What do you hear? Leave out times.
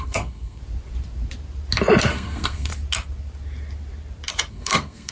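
Light metal clicks and taps from a wrench and an Allen key working the jam-nutted gib screws on a small lathe's tailstock. The clicks are scattered.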